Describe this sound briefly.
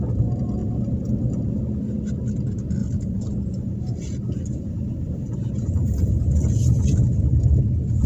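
Engine and road noise heard inside a moving car's cabin.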